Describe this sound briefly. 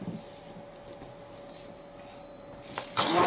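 A 600-watt hand-held stick blender puréeing watermelon chunks in a plastic bowl.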